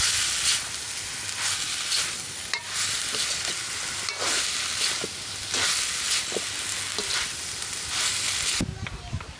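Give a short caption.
Chopped vegetables sizzling as they fry in a metal wok, stirred with a metal spatula that clicks and scrapes against the pan.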